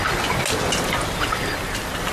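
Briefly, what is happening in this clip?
Outdoor stream ambience: a faint steady wash of moving water with irregular bird calls over it.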